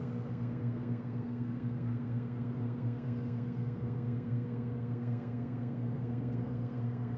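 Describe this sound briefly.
Steady low electric hum of a kitchen appliance motor, a constant drone with several fixed pitches.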